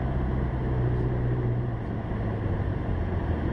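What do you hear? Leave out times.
Cessna 172SP's four-cylinder Lycoming IO-360 engine and propeller running steadily, heard inside the cabin.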